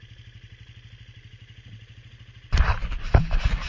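Dirt bike engine idling with a steady low beat; about two and a half seconds in, a sudden loud burst of clattering and rushing noise takes over.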